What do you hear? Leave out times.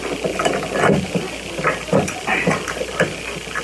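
Close-up eating sounds: chewing with soft, irregular mouth clicks and lip smacks.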